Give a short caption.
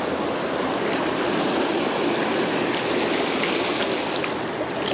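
Shallow surf washing up over wet sand in a steady rush, with a few faint clicks over it.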